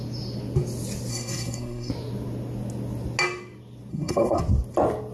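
Glass mixing bowl clinking and knocking against the countertop as a hand turns a ball of oiled bread dough in it. A sharp ringing clink about three seconds in, then a few quicker knocks and soft squishes of the dough, over a low steady hum.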